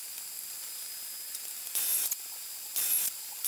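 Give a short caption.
RK-1860ZX geared-head metal lathe running, with a steady high whine and hiss that starts and stops abruptly many times.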